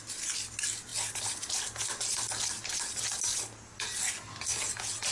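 Cake batter being beaten by hand in a stainless-steel bowl: an uneven scraping of a utensil against the metal, with a few sharp clinks on the bowl.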